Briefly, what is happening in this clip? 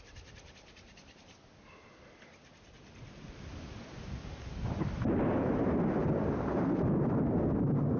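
Hand-drill friction fire.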